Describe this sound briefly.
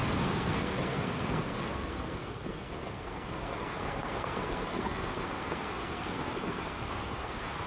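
Coastal wind and surf.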